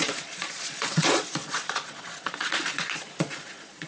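A sheet of paper being folded and creased by hand, with irregular rustling and crinkling; the loudest crinkle comes about a second in.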